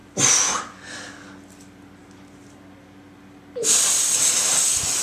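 A man breathing out forcefully while straining into a flexing pose: a short sharp puff, then a long hissing exhale about three and a half seconds in, lasting nearly two seconds.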